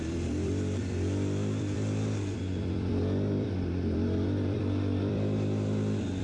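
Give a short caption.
Quad bike (ATV) engine running while riding, its note rising and falling as the throttle opens and closes.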